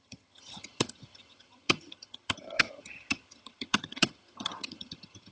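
Typing on a computer keyboard: irregular keystrokes, with a quicker run of lighter taps near the end.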